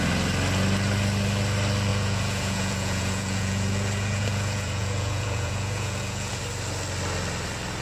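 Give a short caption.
Remote-control tracked slope mower's 23 hp 764 cc two-cylinder gasoline engine running steadily under load while the mower cuts through tall, dense reeds, its pitch holding nearly constant.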